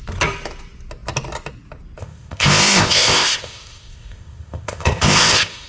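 Cordless power drill running in short bursts as it backs screws out of a floppy drive's metal casing: one longer run about two seconds in, then two brief ones near the end. Between the runs come small clicks of metal parts being handled.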